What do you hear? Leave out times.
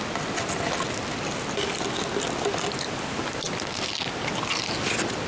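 A person eating a cheeseburger and French fries: faint chewing and biting.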